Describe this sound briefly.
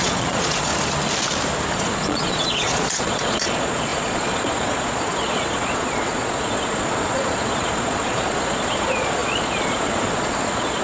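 A steady high-pitched insect drone over outdoor ambience, with scattered short chirps.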